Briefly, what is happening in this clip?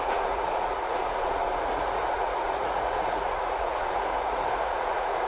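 A freight train of gondola wagons passes close alongside a moving passenger train, with a loud, steady rushing rumble and wheel clatter.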